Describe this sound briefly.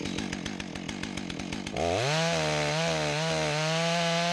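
Stihl MS 661 C-M two-stroke chainsaw cutting into a large tree trunk.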